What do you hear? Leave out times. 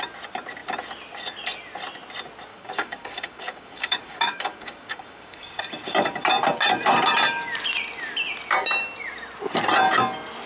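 Metal clinking and scraping as a car's brake rotor and caliper bracket are handled and wiggled on the wheel hub.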